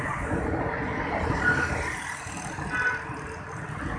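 Steady road traffic noise of cars and motorcycles passing on a city road, with two short high beeps about a second and a half apart.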